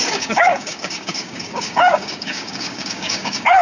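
A dog barking three times, about a second and a half apart, each bark short and dropping in pitch.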